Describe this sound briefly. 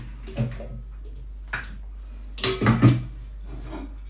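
Dishes and cutlery clattering as they are handled on a kitchen counter: a few short knocks and clinks.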